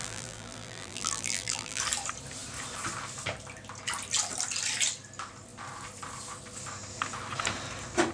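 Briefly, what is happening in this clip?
Water from a bathroom sink tap splashing as hands move under it, in uneven bursts.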